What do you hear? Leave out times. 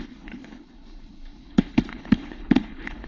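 Fireworks display.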